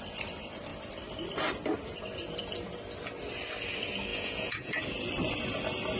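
Portable gas camping stove: two knocks as the gas canister is fitted, about one and a half seconds in, then two sharp clicks of the piezo igniter near five seconds and a steady hiss of gas burning at the burner.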